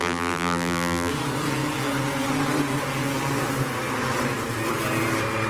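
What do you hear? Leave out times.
Several outlaw karts racing on a dirt oval, their small engines running hard and overlapping in one continuous drone.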